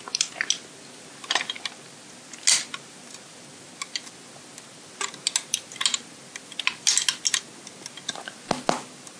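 Irregular light clicks and taps of a plastic rubber-band loom and hook being handled as bands are looped, with a sharper double click near the end.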